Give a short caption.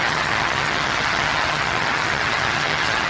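Heavy hail and rain pelting down in a steady, dense hiss against a metal fence, paving and lawn during a severe thunderstorm.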